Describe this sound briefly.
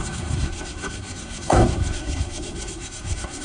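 Low rubbing and rustling handling noise.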